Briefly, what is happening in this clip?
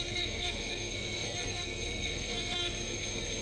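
Small handheld rotary tool running with a steady high whine.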